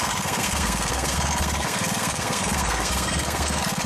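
A 12.5-horsepower overhead-valve riding-mower engine running just after starting, a little choppy, its low note surging about once a second. The owner puts the rough running down to a bent carburetor linkage and a dirty carburetor.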